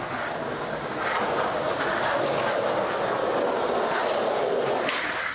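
Skateboard wheels rolling on a concrete path, a steady rumble with a few light clicks from the board.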